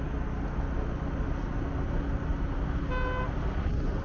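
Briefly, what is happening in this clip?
Steady low road and wind noise from a vehicle driving along a paved road.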